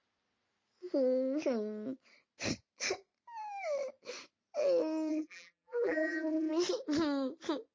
Speech > Solo speech
Young child or toddler crying
This is Dr Yemisi Ekor imitating a young child crying. Recorded in a room with minimal background sound on my iPhone 12, no processing. We use this sound to enhance realism of healthcare simulations. First used University of Ghana Medical Centre MTSC for SimPACT May 2025.
simulation, child, crying